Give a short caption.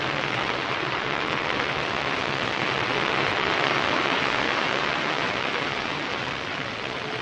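Crackling of a massed fireworks barrage: a dense, steady crackle with no separate booms.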